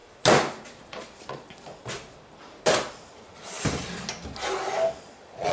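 Hard plastic parts handled on a steel workbench: two sharp knocks, about half a second in and near three seconds, as the swirl-flap actuator is set down and the plastic intake manifold is moved, with light clicks and rubbing between.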